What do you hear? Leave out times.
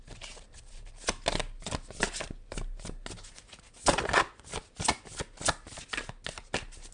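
Deck of tarot cards being shuffled by hand.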